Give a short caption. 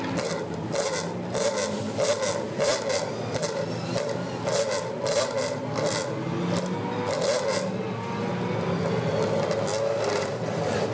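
Several GT race cars' engines running at idle in the pit lane, with repeated throttle blips that rise and fall in pitch, waiting for the pit lane to open.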